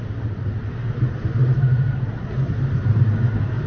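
Low rumble of street traffic as a city tram and cars roll past on a brick-paved street, swelling about a second in.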